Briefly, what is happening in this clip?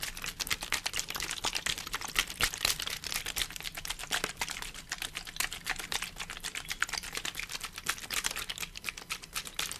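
Two thin plastic water bottles squeezed and handled close to a microphone: a faint, continuous run of small crinkles and taps from the plastic.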